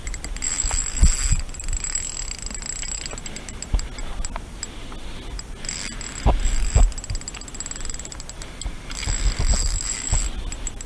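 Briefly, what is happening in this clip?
Spinning reel being worked while a hooked fish is still pulling hard: bursts of small metallic clicking from the reel come and go several times among low handling thumps.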